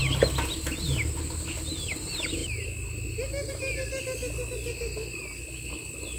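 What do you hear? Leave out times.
Chickens calling: high, short peeps from chicks and lower calls from hens.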